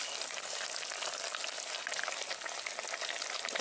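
Thick tamarind curry (vatha kuzhambu) bubbling in a clay pot: a soft sizzle with many small pops scattered throughout.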